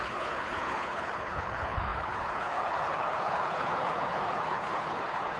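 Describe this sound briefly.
Boeing 777-300ER's twin GE90 turbofans at takeoff thrust.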